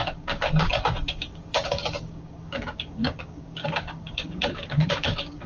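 Computer keyboard typing, faint clicks of keystrokes in irregular short runs with brief pauses between them.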